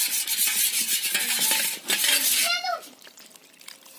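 A metal spoon stirring and scraping around a steel bowl of water, swishing and rasping in quick strokes. It stops about three seconds in.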